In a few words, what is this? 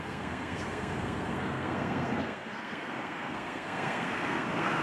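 ambient noise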